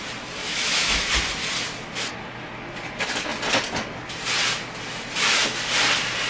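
Thin plastic grocery bags rustling and crinkling in repeated bursts as groceries are taken out of them, with a sharp knock about four seconds in.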